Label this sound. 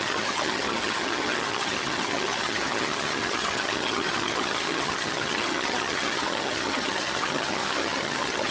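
stream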